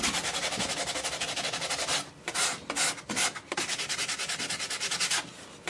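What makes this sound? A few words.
sandpaper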